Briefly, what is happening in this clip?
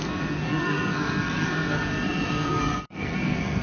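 Stationary belt sander running with a steady motor hum while a small piece of wood is pressed against the belt, the sanding hiss swelling in two spells.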